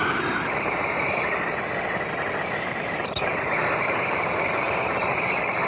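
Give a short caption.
Hose-fed soldering torch burning steadily as it heats a brass ball valve and its copper pipe joint for sweat-soldering.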